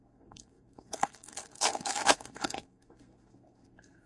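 Foil wrapper of a hockey card pack being torn open and crinkled. It is a crackly tearing sound lasting about a second and a half, beginning about a second in.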